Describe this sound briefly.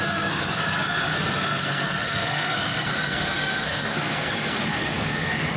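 Four turbofan engines of a U.S. Air Force C-17 Globemaster III transport jet running close by as it rolls down the runway: a steady, loud rushing with a thin high whine over it.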